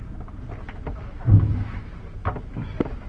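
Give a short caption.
Indistinct voices murmuring in a room, broken by a few scattered knocks and thumps.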